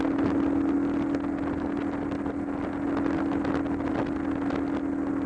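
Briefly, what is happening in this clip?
Motorcycle engine running at a steady cruising speed, with wind rushing past the microphone.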